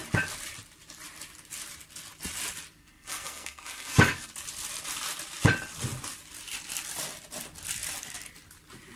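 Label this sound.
plastic wrap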